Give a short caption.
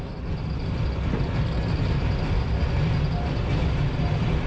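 L-13 Blaník glider on aerotow takeoff: a steady engine drone from the tow plane ahead over a loud rush of air and the rumble of the glider's wheel on grass.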